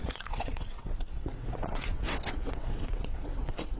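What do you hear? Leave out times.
Close-miked biting and chewing of soft, cheese-topped filled toast.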